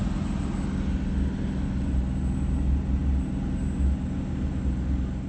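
Cummins diesel pickup with compound turbos heard from inside the cab: a steady low engine drone under load on a long highway climb, with a faint steady high whine above it. It fades out at the end.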